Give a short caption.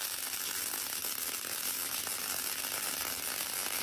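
Stick welding arc from a 4 mm electrode at 145 amps on an R-Tech MIG 181 set to stick mode.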